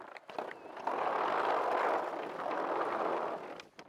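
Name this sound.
skateboard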